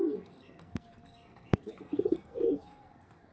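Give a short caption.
Pigeon cooing.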